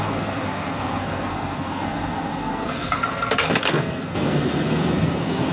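Gas pump nozzle running steadily while fuel flows into the van's tank, with a short cluster of sharp clicks and brief tones about three seconds in.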